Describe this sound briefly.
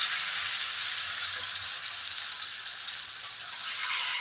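Spice tempering of dried red chillies and bay leaf sizzling in hot oil in a small pan, with occasional light clicks of utensils.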